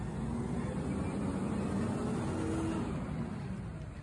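Natural-gas engine of a Waste Management recycling truck running and accelerating as the truck pulls away. It rises in pitch and loudness, peaks about two to three seconds in, then eases off.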